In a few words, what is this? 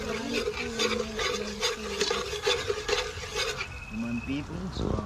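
spoon stirring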